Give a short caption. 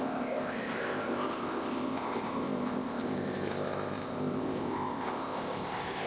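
Pack of Thunder Car stock-class race cars running at speed around a paved oval, a steady engine drone of several cars together.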